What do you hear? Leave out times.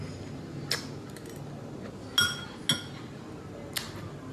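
A metal spoon clinking against a dish a few times, sharp and brief.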